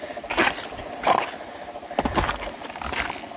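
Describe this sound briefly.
Night chorus of insects buzzing steadily high up, with frogs calling in a fast trill through the first part. Irregular footsteps knock and crunch on loose river cobbles.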